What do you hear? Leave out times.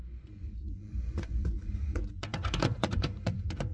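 Makita cordless impact wrench hammering on full power in short bursts of rapid clicks, loosening a car's wheel bolts.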